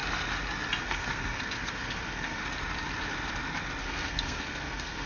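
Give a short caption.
HO scale model train running past, its motor whine swelling as it comes closest and fading as it goes by.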